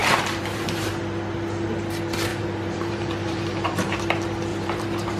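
Metal spoon stirring flour and water into a paste in a small plastic cup, with scattered light clicks and scrapes, over a steady electrical hum from a running kitchen appliance. A louder clatter comes right at the start.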